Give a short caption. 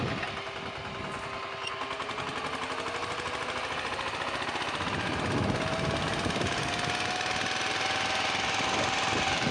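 VST Shakti power tiller's single-cylinder diesel engine running under load while its rotary tines churn the soil.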